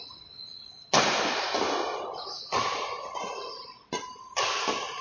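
Badminton rally: rackets hitting the shuttlecock about five times, sharp hits roughly every second to second and a half, each ringing on in the hall's echo.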